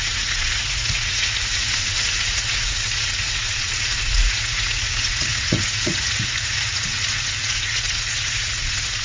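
Raw prawns, garlic and strips of red and green pepper sizzling in oil in a frying pan while being stirred with a silicone spatula, with a few light knocks a little past the middle. The sizzle fades out at the very end.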